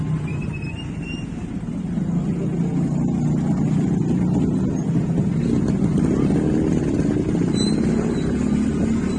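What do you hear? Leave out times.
Motorcycle engine running while riding, heard from the bike itself, its pitch rising and falling with the throttle over road and wind noise.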